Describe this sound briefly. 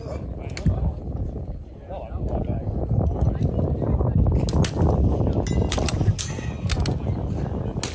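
Rimfire rifle shots fired during a timed course of fire.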